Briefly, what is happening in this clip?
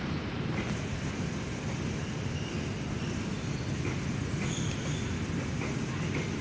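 Passenger train coaches rolling slowly past at low speed as the train pulls out: a steady rumble of wheels on rail.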